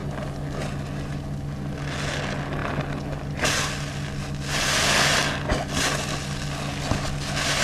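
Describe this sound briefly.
Hands squeezing and kneading a car wash sponge soaked in thick dish-detergent lather over a basin of soapy water: wet squelches with crackling foam, in repeated bursts at irregular intervals, over a steady low hum.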